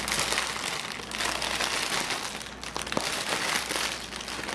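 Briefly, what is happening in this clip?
Plastic liner bag inside a cereal box crinkling as it is pulled open by hand.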